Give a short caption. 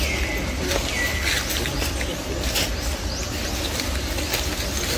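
Birds calling in the forest canopy: short whistled notes that slide downward, repeated several times. Underneath is a steady low rumble, with a few sharp clicks scattered through.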